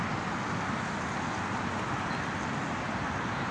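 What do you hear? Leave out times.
Steady road traffic noise: a continuous hum of cars on a busy city road, with no single event standing out.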